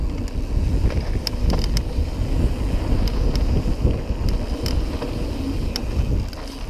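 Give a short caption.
Wind buffeting the microphone of a handlebar-mounted camera on a full-suspension mountain bike riding fast downhill, with the tyres rolling over dirt and loose stones and frequent clicks and rattles from the bike over bumps.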